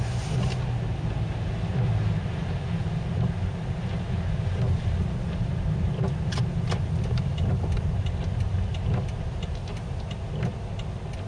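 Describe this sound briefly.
Inside a car, steady low engine and tyre noise while the windshield wipers sweep.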